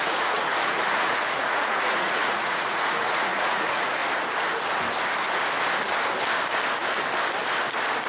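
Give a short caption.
A hall audience applauding steadily.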